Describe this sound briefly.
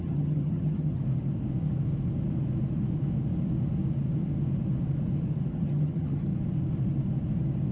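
Steady low cabin rumble inside a Boeing 747-8 in its climb after takeoff: the four General Electric GEnx-2B engines and the airflow over the fuselage, an even, unchanging drone.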